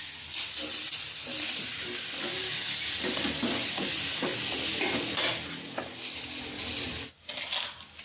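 Whole fish sizzling on a hot griddle, with clicks and scrapes of metal tongs turning it. The sizzle cuts off suddenly about seven seconds in, followed by a few knocks as the fish is moved onto a ceramic plate.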